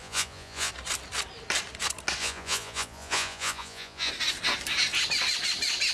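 Cabbage being sliced on an upright blade, with crisp cutting strokes at about four a second. From about four seconds in, a bird calls repeatedly over it with a steady high note and short chirps.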